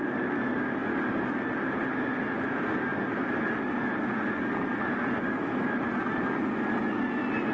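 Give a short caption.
Douglas A-26 Invader's twin Pratt & Whitney R-2800 radial piston engines running at high power, a loud steady drone with a constant high whine on top.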